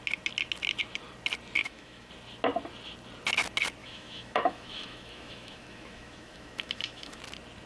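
Quick run of clicks from a pump oil can being worked to oil a lathe apron's bevel gear and shaft, followed by a few light metallic knocks and clicks as the steel bevel gear is handled and fitted, two of them sharper, about a third and halfway in.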